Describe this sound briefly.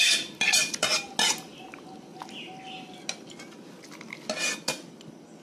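Utensil clinking and scraping against the pot and bowl as sautéed spice paste is scraped into oxtail soup broth and stirred.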